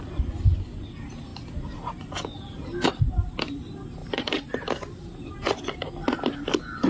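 Irregular light clicks and taps of a plastic neckband earphone and its cable being handled and lifted out of a cardboard box tray.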